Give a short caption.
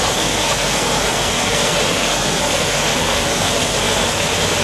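Small waterfall running steadily down a rock face.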